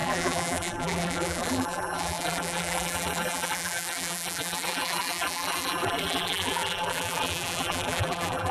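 A field of Bomber-class stock cars racing on an oval track, engines running hard and loud, with engine notes rising and falling as the cars go by.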